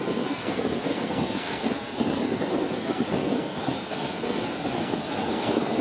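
Ocean surf washing and breaking on the shore, with wind buffeting the microphone as a steady rumbling hiss.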